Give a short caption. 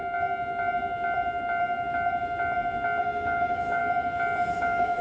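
Japanese level-crossing warning bell ringing continuously while trains pass.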